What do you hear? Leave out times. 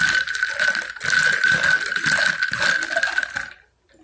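Hands pulling apart a whole rotisserie chicken: wet tearing and squishing of the meat and skin.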